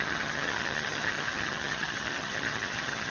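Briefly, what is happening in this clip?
Heavy rain mixed with hail falling on the ground and the forest around, a steady dense patter.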